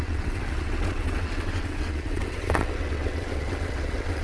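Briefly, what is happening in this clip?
Motorcycle engine running steadily under way, with heavy wind and road noise.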